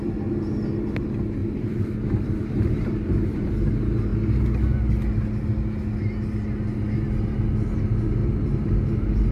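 Car cabin noise while driving on a snow-covered road: engine and tyre noise as a steady drone with a constant low hum.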